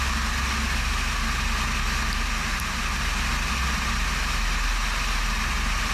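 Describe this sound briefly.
Light aircraft engine running steadily in flight, a constant low drone mixed with airflow noise.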